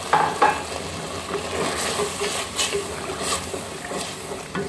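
Wooden spatula stirring and scraping thick, bubbling curry in a pan, with half a dozen short knocks and scrapes against the pan over a steady sizzle.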